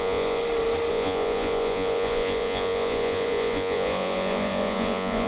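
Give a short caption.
RC model boat's motor, heard from on board, running at a steady pitch for most of the time.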